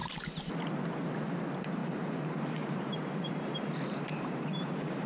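Steady outdoor background hiss on a pond, with two sharp clicks and a few faint, short high chirps from birds or insects.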